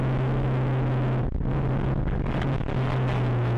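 Škoda Felicia rally car's 1.3-litre four-cylinder engine running loud at steady revs, heard from inside the cabin, with the engine note dipping briefly a few times.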